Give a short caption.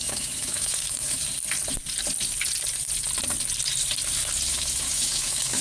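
Salted fish frying in oil in an aluminium wok: a steady sizzle, with a metal spatula scraping and tapping against the pan now and then.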